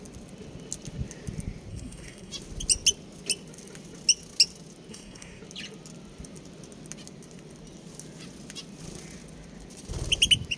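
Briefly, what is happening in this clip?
A mixed aviary flock of budgerigars and lovebirds giving short, high, sharp chirps in scattered clusters. There are quiet gaps between the clusters and a couple of low thumps.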